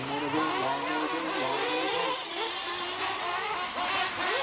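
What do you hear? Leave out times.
Several nitro RC buggies racing, their small two-stroke glow engines revving up and down in an overlapping, wavering whine.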